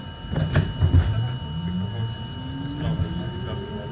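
Subway train pulling away from a station: its traction motors give a whine that rises steadily in pitch as it speeds up, over the rumble of the car. A few sharp knocks come in the first second.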